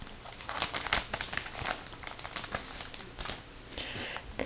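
Trading card booster pack wrapper crinkling as it is opened and the cards are handled, a run of fast, irregular crackles.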